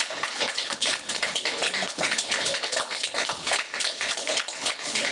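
Applause: a small group of people clapping, with many quick, irregular claps.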